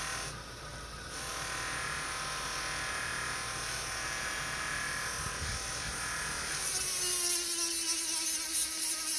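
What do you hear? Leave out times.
Electric buffing wheel running with a steady motor whine while metal coffee-grinder parts are polished against the cloth wheel.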